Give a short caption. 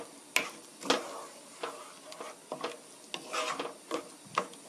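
A wooden spoon stirs and scrapes a thick cream-and-cheese sauce in a frying pan, with irregular knocks of the spoon against the pan.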